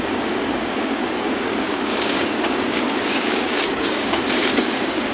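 Tropical insects chirping and trilling steadily over the constant rushing hiss of a flooded river, with a few short rustles and clicks about three and a half seconds in as someone moves through the undergrowth.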